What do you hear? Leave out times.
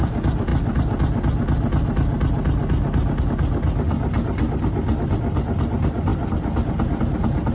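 Hotpoint front-loading washing machine spinning its drum of laundry fast: a loud, steady machine noise with a fast, even pulse.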